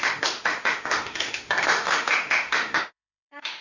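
A small group clapping, quick overlapping hand claps. The clapping cuts off suddenly about three seconds in, then a few more claps come briefly near the end.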